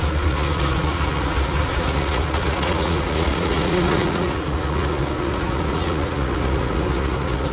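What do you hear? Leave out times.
Honeybee winter cluster humming inside a hive, recorded at the hole in the inner cover: a steady low hum with a few held tones, the sound of a living colony clustered for warmth in freezing weather.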